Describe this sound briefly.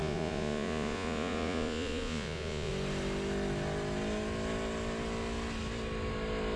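Aprilia Tuono V4 Factory's V4 engine heard onboard, accelerating.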